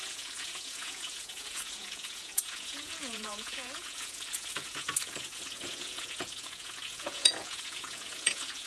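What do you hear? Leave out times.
A metal spoon stirring chili sauce and lime juice in a small glass bowl. Scattered light clicks of spoon on glass and bowls sit over a steady hiss.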